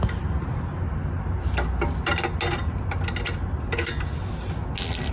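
Scattered small metallic clicks and ticks of a wrench on a rear brake wheel cylinder's bleeder screw while the brakes are being bled, with a brief hiss near the end.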